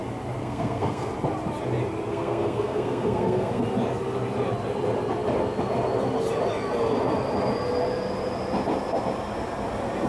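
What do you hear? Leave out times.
Tokyu 3000 series electric train under way, heard from inside the car: the traction motor whine rises steadily in pitch as the train accelerates.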